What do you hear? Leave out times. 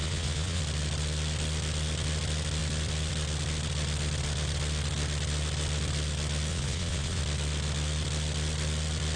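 Gnome Monosoupape nine-cylinder rotary aero engine starting.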